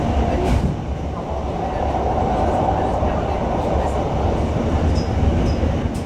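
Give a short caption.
Hamburg S-Bahn class 472 electric multiple unit running at speed, heard from inside the carriage.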